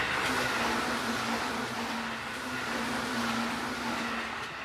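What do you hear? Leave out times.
A Seibu-type Japanese level-crossing warning bell dings in a steady repeating pattern.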